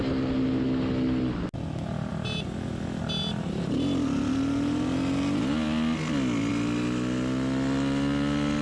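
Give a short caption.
Mini motorcycle's 125 cc single-cylinder engine running at cruising speed, heard close up from the bike being ridden. Its steady note dips and climbs again a few times as the rider shifts gears and accelerates.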